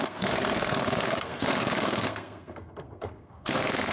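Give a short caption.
Ingersoll Rand impact wrench hammering on the axle's pinion flange nut in two bursts.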